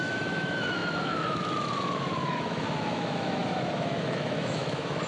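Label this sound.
siren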